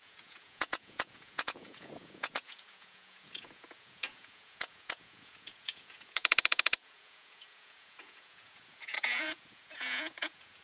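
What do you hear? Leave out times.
Pneumatic nail gun firing into a timber wall frame.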